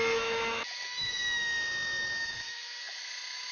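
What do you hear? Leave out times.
CNC router spindle running with a 1/4 inch flat spiral bit, cutting into a pine 2x2: a loud, steady high whine.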